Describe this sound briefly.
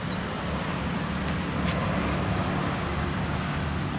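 Steady road traffic rumble, with a few faint clicks.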